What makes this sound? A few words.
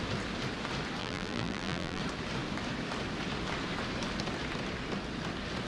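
applause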